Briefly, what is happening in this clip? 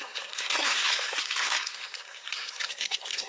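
Hooked carp splashing and thrashing in shallow river water as it is reeled in and dragged ashore.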